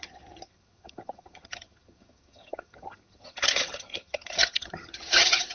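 Close-miked mouth sounds of drinking: faint swallows and wet clicks. A few short, louder noisy bursts come about three and a half and five seconds in.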